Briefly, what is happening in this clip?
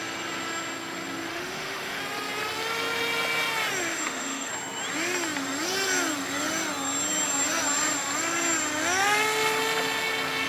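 Radio-controlled hydroplane boat's motor whining as it runs on the water.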